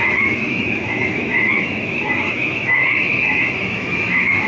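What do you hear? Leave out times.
Frog chorus.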